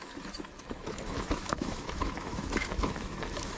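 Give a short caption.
Mountain bike rattling and clattering down a rocky trail: tyres knocking over stones and the chain and frame jangling in quick, irregular knocks.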